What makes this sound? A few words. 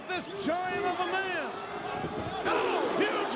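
body slam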